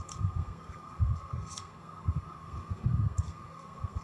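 Muffled, irregular low thumps of handling noise as hands work plastic gift ribbon with metal tweezers, with a few faint ticks. A steady faint high-pitched tone runs underneath.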